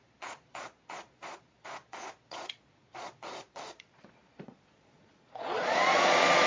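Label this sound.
hair dryer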